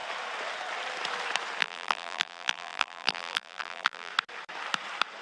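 Audience applauding. About one and a half seconds in, the clapping turns rhythmic and in unison, at roughly three to four claps a second.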